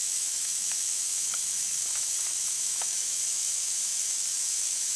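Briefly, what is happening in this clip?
Timber rattlesnake rattling its tail without pause, a steady high-pitched buzz: the defensive warning of a coiled, frightened snake.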